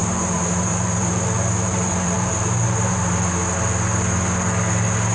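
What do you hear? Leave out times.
Steady insect chorus, a constant high-pitched buzz that does not break, over a low steady hum.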